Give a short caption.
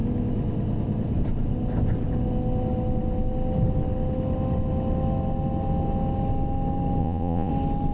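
Inside a 2014 MAN Lion's City CNG bus under way: the MAN E2876 natural-gas engine and ZF Ecolife automatic drivetrain running over a steady rumble.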